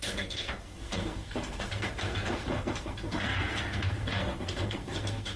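Phillips screwdriver working the screws out of the fan mount in a computer case's top panel: small irregular clicks and scrapes of metal on metal.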